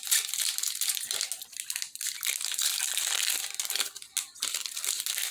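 Foil wrapper of a Pokémon Evolving Skies booster pack crinkling and tearing as it is opened and the cards are pulled out, with many small sharp crackles. The crinkling is thickest about halfway through.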